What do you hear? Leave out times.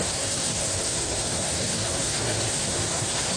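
HVLP paint spray gun hissing steadily as fast-dry clear coat is laid on a bumper at low pressure, about 1.7 bar with the gun fully open.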